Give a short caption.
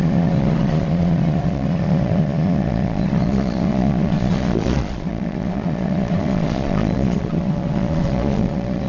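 Mercedes-Benz Citaro O530 city bus's OM906hLA six-cylinder diesel running under way, heard from inside the passenger cabin, its engine note rising and falling as the bus drives.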